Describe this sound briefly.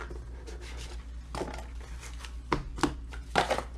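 Cardboard trading-card box being handled and torn open by hand: crinkling and tearing of the wrapper, with cardboard rubbing and tapping.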